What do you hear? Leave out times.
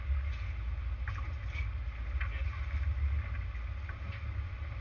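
Steady low rumble aboard a sport-fishing boat, with wind buffeting the microphone.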